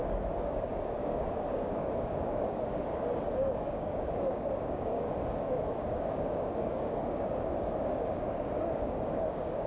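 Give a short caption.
A waterfall and the river below it rushing steadily, picked up close to the water as a low, even rush.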